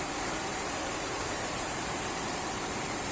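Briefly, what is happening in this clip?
Ship's auxiliary diesel generator sets running steadily, a loud, even engine-room din with a faint steady hum in it.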